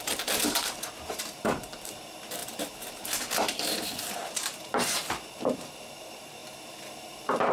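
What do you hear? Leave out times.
Kitchen knife chopping bell pepper and onion on a wooden counter: irregular knocks of the blade striking the wood, some single and some in quick runs.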